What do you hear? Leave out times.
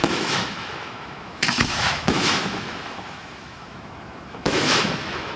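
Aerial fireworks bursting overhead.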